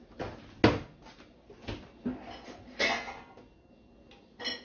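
Metal cutlery and dishes clinking and knocking against each other in a series of separate knocks, the loudest about a second in, with one near the end that rings briefly.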